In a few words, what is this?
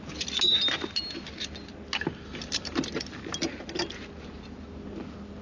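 metal hardware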